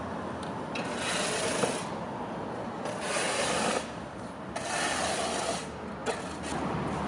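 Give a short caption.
Square-nosed shovels scraping across a concrete slab and tipping dusty concrete debris into a wheelbarrow.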